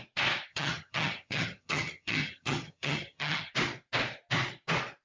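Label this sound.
footsteps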